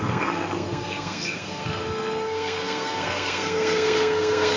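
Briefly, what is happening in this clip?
Radio-controlled model helicopter flying overhead, its motor and rotor making a steady whine.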